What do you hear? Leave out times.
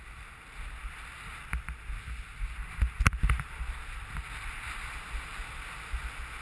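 Skis running fast over hard, bumpy snow on a speedriding descent: a steady rush of wind over the camera microphone and the scrape of the skis, with knocks and thumps each time the skis hit a bump.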